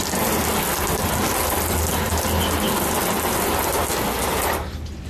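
Garden hose nozzle spraying water onto a car's painted hood, a steady hiss and patter that shuts off abruptly about four and a half seconds in.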